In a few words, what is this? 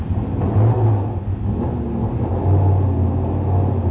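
race car engine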